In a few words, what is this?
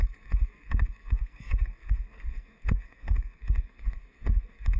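running footsteps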